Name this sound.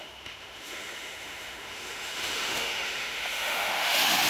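ocean waves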